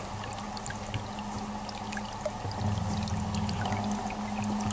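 A small stream trickling faintly under a crust of ice, with scattered tiny drips and clicks, over a low steady hum.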